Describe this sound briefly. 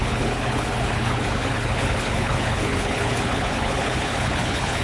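Heavy diesel engines of dump trucks and a wheel loader idling close by: a steady low engine drone that holds through the whole stretch.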